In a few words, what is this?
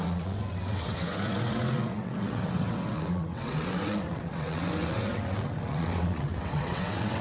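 car engine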